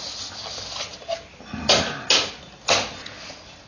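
Clear plastic set square being slid across drawing paper on a drafting board and lifted away: a soft scrape, then a few clicks and knocks, the sharpest about three seconds in.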